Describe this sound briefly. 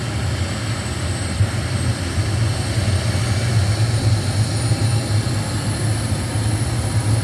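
Small turbine helicopter, an MD 500-series, running up on the ground: a high turbine whine rises steadily in pitch while the rotor beat grows louder throughout, building toward take-off power.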